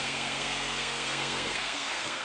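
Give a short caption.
Craftsman reciprocating saw cutting a steel exhaust pipe beside the muffler, its motor running steadily with the blade rasping through the metal.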